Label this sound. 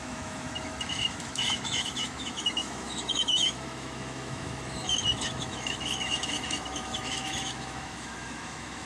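bulldozer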